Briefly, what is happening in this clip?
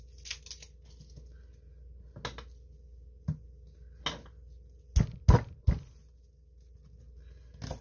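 Dry, papery garlic skins crinkling and tearing as cloves are peeled by hand.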